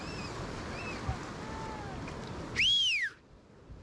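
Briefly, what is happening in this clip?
Surf breaking and washing on a beach, a steady rushing noise with wind buffeting the microphone.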